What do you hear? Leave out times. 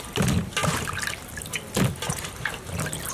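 Water poured from a plastic scoop over raw chicken legs and potatoes in a steel basin of water, splashing as they are rinsed and rubbed by hand.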